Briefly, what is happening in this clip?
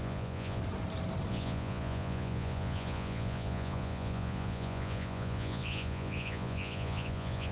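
Water running from a garden hose into a shallow puddle, a steady pouring wash, with muscovy ducklings peeping in short bursts now and then as they dabble.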